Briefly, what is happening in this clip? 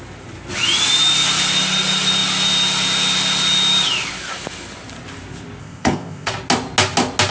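M7 railcar toilet flushing.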